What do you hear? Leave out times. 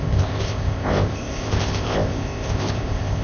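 Inside a Scania N230UD Optare Olympus double-decker bus.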